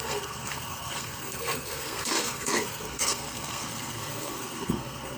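Pork intestines sizzling steadily in a wok as their soy-and-vinegar adobo sauce cooks down, with a metal ladle knocking against the wok three times about two to three seconds in.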